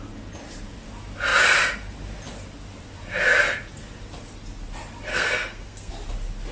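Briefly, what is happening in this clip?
A woman's forceful breath exhalations, one with each repetition of a stepping torso-twist exercise.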